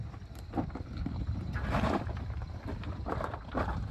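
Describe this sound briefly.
Lifted Honda Civic's engine running at low revs as the car crawls over rocks, with irregular knocks and crunches along the way.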